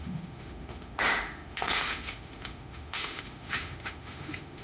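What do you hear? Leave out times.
Fresh pressed powder blocks crushed by hand.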